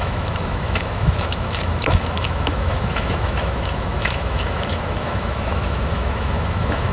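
Wooden spoon stirring thick, sticky rice and black bean sauce in an aluminium Trangia mess tin: wet stirring sounds with scattered light clicks of the spoon against the tin, and one sharper knock a little under two seconds in.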